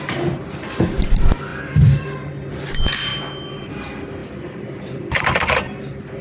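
Scattered clicks and taps on a computer keyboard: a couple of clicks, a soft thud, a sharper click that rings briefly, then a quick run of about six keystrokes near the end.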